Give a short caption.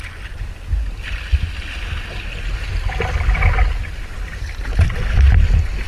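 Strong wind buffeting the microphone of a kayak-mounted camera in irregular low gusts, over the steady hiss and splash of choppy water and breaking surf around the kayak.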